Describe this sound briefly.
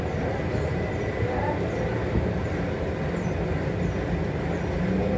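Steady low rumble of foundry workshop noise, unbroken and even in level.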